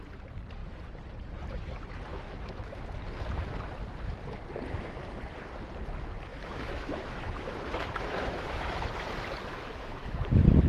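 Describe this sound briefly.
Wind buffeting the camera's microphone as a steady rumble over the hiss of choppy sea water against the rocks.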